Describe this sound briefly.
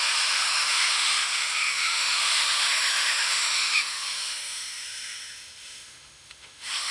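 Milwaukee Hole-Shooter corded drill spinning an abrasive wheel at low speed against wet glass pool tile, scrubbing off calcium deposits: a steady whine over the wet grinding of the wheel.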